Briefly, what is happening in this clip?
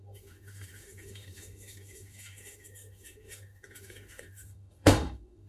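Soft handling noises of crumbly shortbread dough being shaped into a ball between the palms, over a steady low hum.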